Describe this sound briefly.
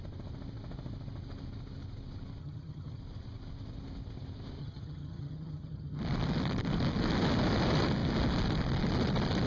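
Helicopter flying with its doors off, heard from inside the cabin: a steady rotor and engine drone with a constant hum.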